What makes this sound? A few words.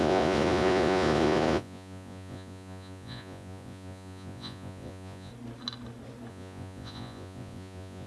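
drill press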